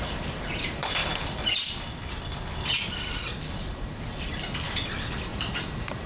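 A budgie and its plastic lattice ball on a hardwood floor: a few short, sharp taps and scuffs, the loudest about one and a half seconds in, with fainter ticks after.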